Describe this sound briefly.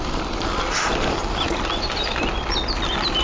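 Riding noise of a bicycle on a path: a steady low rush of wind and rolling.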